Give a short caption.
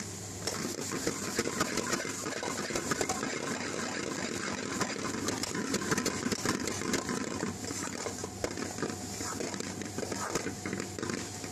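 Aubergine and onion strips sizzling as they fry in a metal pan, with a metal spoon scraping and clinking against the pan as they are stirred.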